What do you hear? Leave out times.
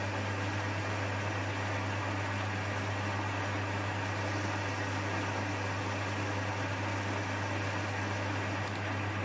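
Small Chinese metal lathe running steadily at about 600 rpm with a constant hum, a TCMT carbide insert taking a fine-feed cut along a salvaged steel bar. The steel is cutting cleanly.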